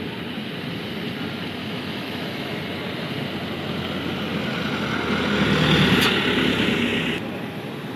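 A bus driving past close by, its engine and tyres swelling to a peak a little past halfway and then falling away, over a steady background rumble.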